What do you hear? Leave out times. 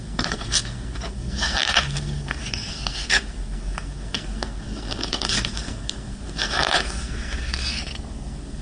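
Glossy pages of a CD photo booklet being turned by hand.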